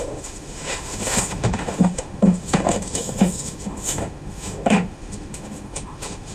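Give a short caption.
Desk items being handled: paper pages riffling and rustling, with pens, a ruler and a glass cup picked up and set down on the desk top in a string of small knocks and taps.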